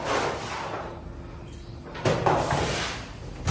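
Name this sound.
rug cleaning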